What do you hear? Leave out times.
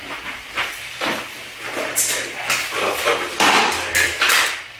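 Handguns being taken from a bag and set down on a hard tabletop: a series of knocks and metallic clinks.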